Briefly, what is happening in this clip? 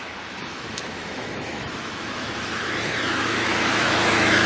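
Road traffic: several cars pass close by one after another, each swelling up and fading away, over a steady background hiss.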